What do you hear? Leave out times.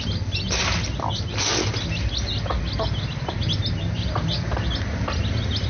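A brood of young chicks peeping constantly as they peck at feed, with the mother hen clucking now and then, over a steady low hum.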